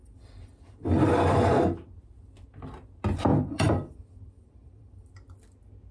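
Tableware being handled: a scraping rasp lasting about a second, then a few sharp clinks about three seconds in, as a metal fork is set down on a ceramic plate beside a glass dish.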